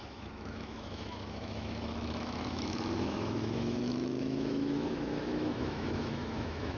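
A motor vehicle's engine passing on the street, its pitch rising slightly as it speeds up and loudest about halfway through, over a steady low traffic rumble.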